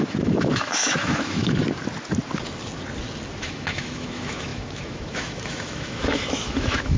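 Bare feet scuffing and pushing sandy, stony ground, with irregular soft thumps and scrapes, a single sharp click about three and a half seconds in, and a few more thumps near the end.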